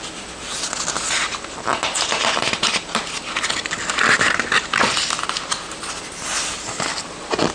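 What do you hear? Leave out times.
Pages of a book being handled and turned.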